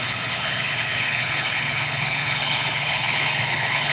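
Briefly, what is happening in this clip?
Sound-equipped model diesel locomotive: a steady engine rumble.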